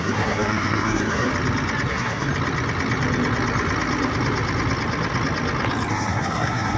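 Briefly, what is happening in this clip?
Diesel engine of a Kuldeep Deluxe combine harvester running steadily as the machine drives past along the road.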